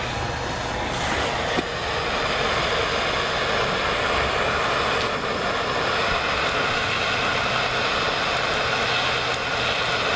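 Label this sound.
gas torch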